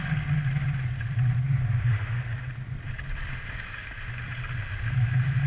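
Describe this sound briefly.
Wind rushing over a GoPro's microphone while skiing downhill, with the hiss of skis sliding on packed snow.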